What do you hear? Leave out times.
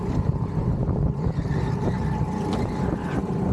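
Go-kart engine running hard through a lap, its pitch rising and falling a little through the corners.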